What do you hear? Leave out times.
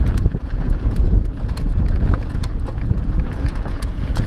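Mountain bike ridden down a rough dirt trail: a steady low rumble of tyres on dirt, with frequent sharp rattles and clicks from the bike over bumps.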